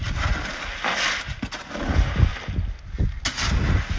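Wet concrete being worked by hand: irregular bursts of scraping and sloshing from a hoe in a mortar tub of concrete, over an uneven low rumble.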